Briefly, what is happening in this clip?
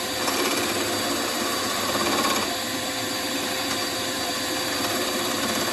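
Wood lathe running with a steady motor tone while a turning tool cuts a spinning wooden bowl blank. The cutting noise swells and eases.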